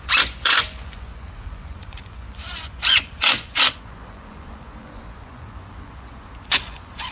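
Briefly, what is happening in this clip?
Cordless drill-driver run in short trigger bursts, a whine that spins up and stops.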